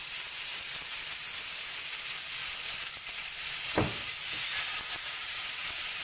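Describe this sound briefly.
Oil sizzling steadily on a hot dosa pan as marinated prawns are laid onto it to fry.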